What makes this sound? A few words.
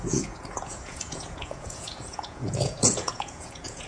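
dog licking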